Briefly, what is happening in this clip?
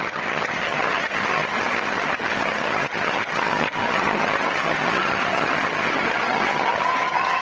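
Audience applauding steadily, with many hands clapping and a few voices calling out over it.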